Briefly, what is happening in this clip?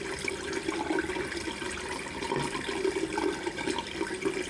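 Bathroom tap running into a sink, with water splashing as hands rinse a face mask off.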